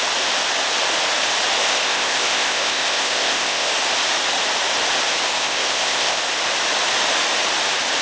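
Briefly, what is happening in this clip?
Waterfall: a tall fall of water dropping down a rock face, making a steady, even rush that does not change.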